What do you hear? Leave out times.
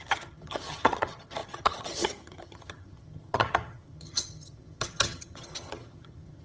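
White cardboard packaging of a Samsung Galaxy Tab S6 Lite being handled: the paperboard insert and box parts slide and scrape against each other in runs of rustling and clicking.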